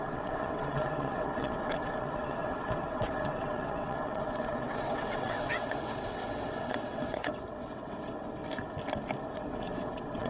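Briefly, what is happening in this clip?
Road bike riding along a paved cycle path, heard from a camera on the bike: a steady hum of tyres and wind with a few sharp knocks and rattles.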